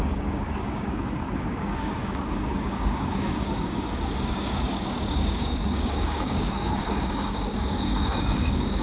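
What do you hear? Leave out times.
Steady road traffic noise from busy multi-lane city roads below, a constant wash of passing cars and buses.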